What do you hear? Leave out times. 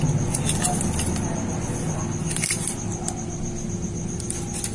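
Light clicks and taps from handling multimeter probes and a phone circuit board.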